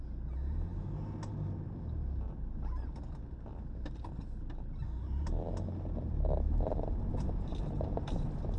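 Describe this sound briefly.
4x4 engine running low and steady as the vehicle crawls along a muddy, rutted track, with frequent knocks and rattles as it lurches over the ruts.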